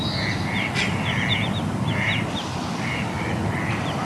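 A duck quacking over and over, about once a second, with many short high peeps, as from ducklings, scattered among the quacks.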